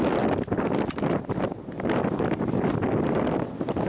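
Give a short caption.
Wind buffeting the microphone: a loud, continuous rushing that rises and falls in gusts, with brief lulls.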